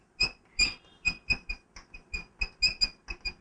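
Chalk squeaking and tapping on a blackboard as it writes: a quick run of short, high squeaks, about four or five a second.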